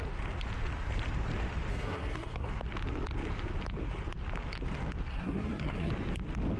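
Wind buffeting the camera's microphone while cycling on a wet road: a loud, steady low rumble with scattered sharp ticks through it.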